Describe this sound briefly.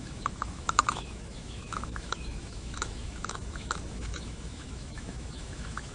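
Raccoon chewing dry kibble: irregular crisp crunches and clicks come in scattered bunches.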